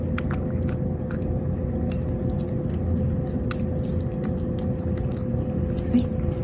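A cat chewing and licking wet food from a small ceramic bowl, with scattered light clicks of a metal spoon against the bowl.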